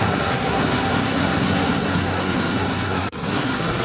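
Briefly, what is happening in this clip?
Small single-cylinder horizontal diesel engine running steadily under load, driving a rice-husk hammer mill that is grinding dry husks into fine bran-like powder.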